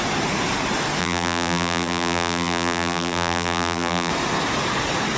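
Waterfall and whitewater rapids rushing: a steady, loud, unbroken noise of falling and churning water.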